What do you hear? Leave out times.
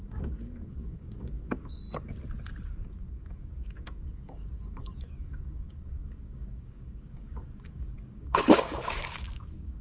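Sounds around a small fishing boat on the water.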